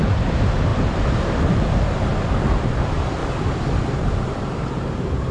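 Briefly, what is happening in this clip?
Outdoor street ambience: a steady low rumble of wind on the microphone mixed with road traffic.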